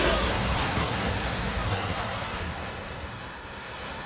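A steady, even hiss without any tune, fading slowly away as the track ends.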